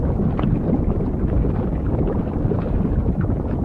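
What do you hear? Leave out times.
Steady low rumbling sea ambience, with faint scattered clicks and ticks.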